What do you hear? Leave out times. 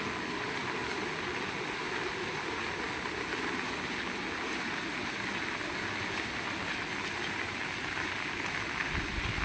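Heavy rain falling steadily, a dense even hiss.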